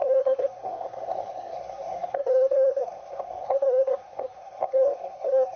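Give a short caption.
Morse code (CW) heard through a Hendricks PFR-3A QRP transceiver: a single mid-pitched tone keyed on and off in dots and dashes, over steady hiss from the receiver.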